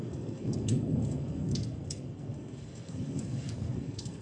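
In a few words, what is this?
thunder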